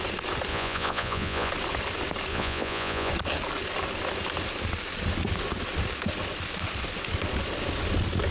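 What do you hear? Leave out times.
Mountain bike riding down a wet dirt trail: a steady rushing noise of tyres and rain with a low rumble, broken by frequent clicks and knocks as the bike rattles over roots and rocks.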